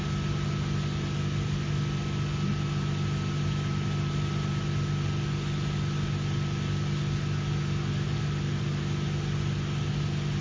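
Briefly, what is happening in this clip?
Steady hum from a stationary V-set double-deck electric train standing at the platform.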